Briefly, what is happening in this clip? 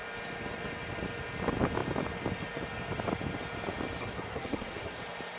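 M1 Abrams tank running at idle: a steady machine hum with a high whine, typical of its gas-turbine engine. Several louder rushing surges come and go.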